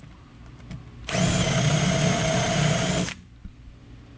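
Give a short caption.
Bosch cordless drill spinning a Forstner bit into plywood, boring bolt holes.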